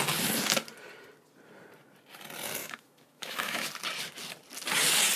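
Scissor blade slitting the packing tape on a cardboard box, then after a pause of a couple of seconds the tape and cardboard flaps being pulled and crinkled, loudest near the end.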